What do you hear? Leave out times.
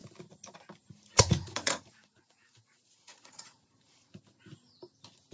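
Scissors snipping and trimming excess leather from the stapled underside of a chair seat, with the leather rustling as it is pulled away. A few louder knocks.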